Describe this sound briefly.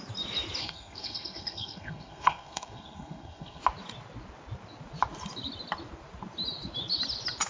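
Songbirds chirping and trilling in repeated phrases, with several sharp knocks of a knife blade striking a wooden cutting board as pears are cut.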